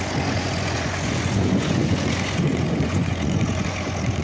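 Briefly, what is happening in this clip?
Tractor's diesel engine running steadily under load as it pushes a fishing boat through the shallow surf, with waves washing at the water's edge.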